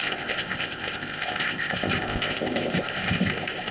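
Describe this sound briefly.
Underwater ambience in a kelp forest: a steady hiss with a dense, continuous crackle of tiny clicks, and a few brief low buzzes.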